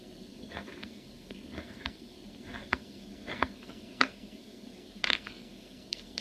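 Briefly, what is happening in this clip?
Small blade scraping and cutting the excess grip tape along the edge of a wooden fingerboard deck in short, irregular strokes.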